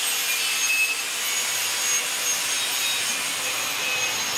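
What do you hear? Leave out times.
Handheld grinder working the steel pipe's 6010 root-pass weld, a steady grinding noise with faint steady tones, cleaning up the root before the hot pass.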